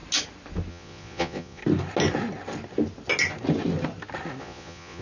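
Mugs and a thermos flask handled on a tabletop: several sharp knocks and clinks, the loudest about two seconds in.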